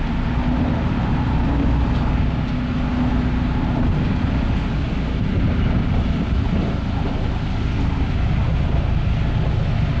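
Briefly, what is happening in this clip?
Steady low rumble of harbour ambience on a ferry pier.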